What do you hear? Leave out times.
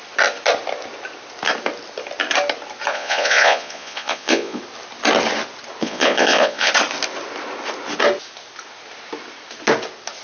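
Steel kalimba tines clicking, scraping and knocking as pliers push them into place on a 3D-printed kalimba body.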